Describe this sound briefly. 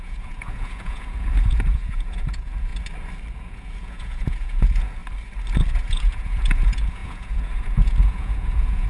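Downhill mountain bike descending a rocky dirt trail, heard through a helmet-mounted action camera: wind buffets the microphone with a low rumble while tyres crunch over gravel and the bike rattles, with frequent sharp knocks over bumps.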